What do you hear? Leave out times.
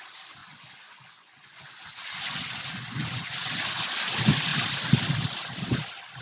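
Wind gusting through a bamboo grove: leaves rustle in two swells.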